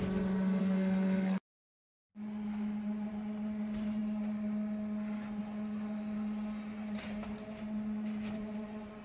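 Concrete-pouring machinery running with a loud, steady hum on one pitch. It cuts out completely for under a second about one and a half seconds in, then carries on unchanged.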